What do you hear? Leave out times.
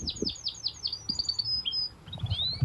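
Small birds chirping in fast trills of repeated high notes, one run after another.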